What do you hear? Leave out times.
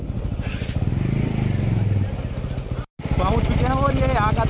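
Motorcycle engine running while riding, with a steady, even firing pulse.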